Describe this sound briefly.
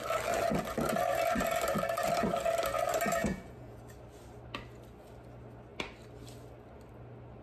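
Hand-cranked stainless steel food mill being turned, its blade scraping over the perforated plate as it presses thawed blackberries: a steady metallic scraping with many small clicks.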